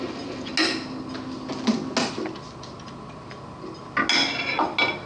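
A faint steady hum that stops about one and a half seconds in, then a few sharp clinks and knocks in two clusters as metal turning tools and wooden pieces are handled and set down at a wood lathe.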